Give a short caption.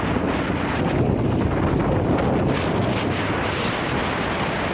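Ural motorcycle riding along a dirt forest track, its flat-twin engine running under heavy wind buffeting on the microphone. The level dips briefly a few times.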